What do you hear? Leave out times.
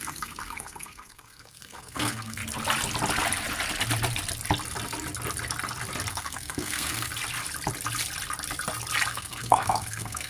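Tap water pouring into a tub of sliced potatoes, with splashing as gloved hands stir and scoop the slices with a plastic basket.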